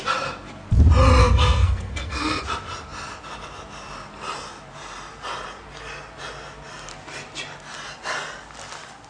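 A man gasping and breathing raggedly in pain, the gasps growing weaker and fainter. A deep low boom sounds about a second in.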